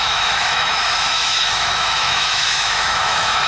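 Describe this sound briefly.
Lockheed Martin F-35A Lightning II's single Pratt & Whitney F135 turbofan running at taxi power: a loud, steady rush of jet noise with a high whine held on one pitch.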